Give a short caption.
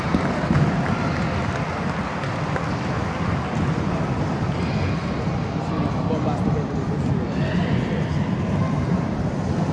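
Many children's inline skates rolling and striding across a wooden sports-hall floor, a steady rolling rumble, under indistinct children's voices echoing in the hall.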